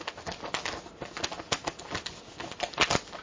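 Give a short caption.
A sheet of origami paper rustling and crinkling as hands fold it and tuck a flap in, in a run of irregular crackles.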